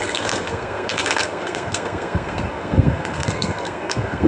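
Plastic snack wrapper crinkling and crackling in the hands as it is handled, in scattered sharp clicks.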